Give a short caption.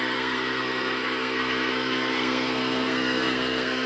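The small gasoline engine of a Hudson Little Oscar band sawmill runs steadily and faintly as the blade is pushed through a red oak log.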